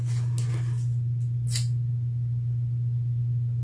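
A steady low hum, with a brief soft swish of paper cards being handled just under two seconds in.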